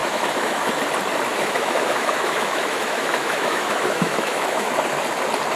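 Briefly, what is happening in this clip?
Shallow forest stream running over rocks, a steady rush of water.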